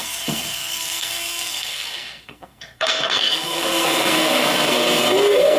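Cordless drill driving screws into a pine tool tote, the motor whining steadily. It runs twice: the first run fades out near two and a half seconds in, and a louder second run starts about half a second later.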